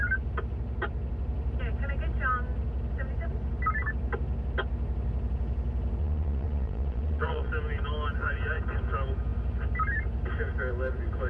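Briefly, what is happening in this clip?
Cat D11T bulldozer's diesel engine idling steadily, a low drone heard inside the cab while the machine is parked. Intermittent two-way radio chatter sounds over it.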